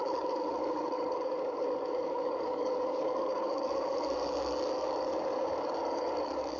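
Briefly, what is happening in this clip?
Yamaha Midnight Star 1900's air-cooled V-twin engine running steadily under way.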